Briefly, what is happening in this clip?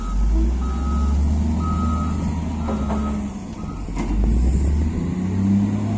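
Caterpillar 950 wheel loader's diesel engine working, revving up, holding and dropping back again and again as the machine loads and manoeuvres.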